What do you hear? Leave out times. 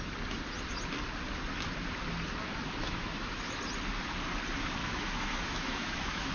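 Steady rushing of flowing water, with a few short, high chirps scattered through it.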